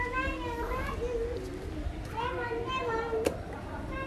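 Distant children's voices: two drawn-out, high-pitched calls about a second long each, with a single sharp click about three and a half seconds in. The scooter's engine is not running.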